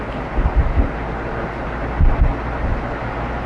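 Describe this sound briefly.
A mid-1940s Westinghouse Power-Aire 16-inch desk fan with micarta blades, running with a steady rush of air over a faint motor hum.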